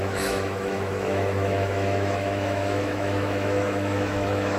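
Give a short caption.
Indoor bike trainer droning under a mountain bike's rear tyre as the rider pedals: a steady hum with several overtones that drift slightly in pitch as the speed changes.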